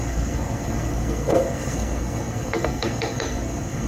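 A metal spoon knocking against a cooking pot while froth is skimmed off boiling dal: one sharp knock, then a quick run of four light, ringing clinks near the end.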